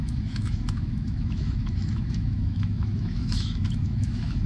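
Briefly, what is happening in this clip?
Sulcata tortoises biting and chewing lettuce leaves, heard as scattered faint crisp snaps, over a steady low rumble.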